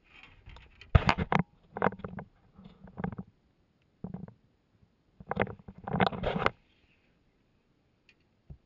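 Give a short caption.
Muffled low underwater rumble on an action-camera microphone.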